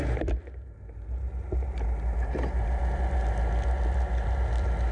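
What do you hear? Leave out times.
Steady low rushing rumble of water flowing past a GoPro housing towed underwater.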